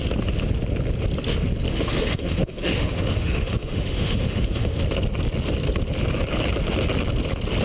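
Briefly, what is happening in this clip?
Downhill mountain bike ridden fast over dirt, grass and fallen leaves, heard from a camera on the bike: a steady low rumble of tyres on the ground, with frequent knocks and rattles as the bike goes over bumps.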